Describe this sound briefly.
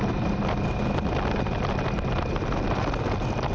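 Cruiser motorcycle engine running steadily at road-cruising speed, with wind buffeting the helmet-mounted microphone.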